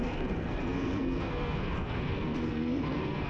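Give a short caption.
Off-road dirt bike engine revving up and down as it is ridden hard through an enduro test section. Its pitch rises and falls with the throttle over a constant rough noise.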